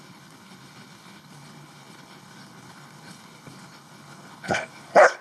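Golden retriever barking twice in quick succession near the end, the second bark louder.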